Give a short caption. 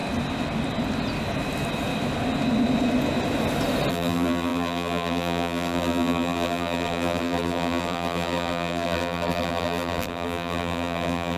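Alstom Citadis light-rail tram passing close by.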